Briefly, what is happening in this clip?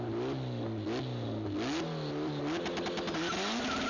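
Car engine revved in quick repeated blips.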